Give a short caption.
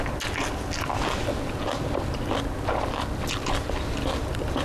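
A person biting and chewing mouthfuls of crisp fresh vegetables wrapped with spicy salad and rice noodles: a steady, irregular run of crunches.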